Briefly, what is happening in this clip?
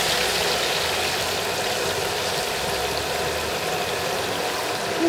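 Hot peanut oil bubbling and frothing steadily around a whole turkey lowered into a propane fryer pot.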